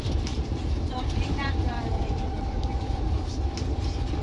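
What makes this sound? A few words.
bus engine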